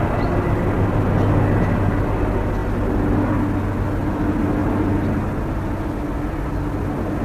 Foley, Street, Helicopter, Distant
Helicopter, Street